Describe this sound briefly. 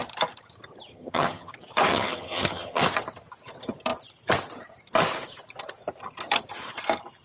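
A digging spade chopping and prying at the base of a wild bamboo shoot in a bamboo clump.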